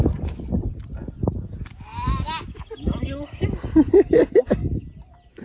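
Men's voices talking and calling out in short phrases over one another, with a higher-pitched wavering call about one and a half seconds in and the loudest calls near the end.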